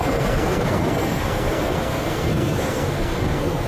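Wind buffeting the microphone on a ferry's open deck at sea, a steady, uneven low rumble.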